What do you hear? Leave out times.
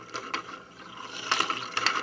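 Hand-cranked 3D-printed plastic gear train, with partial pinions driving a rack back and forth: rapid clicking and clattering of plastic gear teeth.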